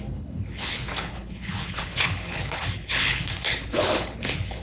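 Pages of a small oracle-card guidebook being flipped by hand: a run of short papery rustles, the loudest a little past the middle.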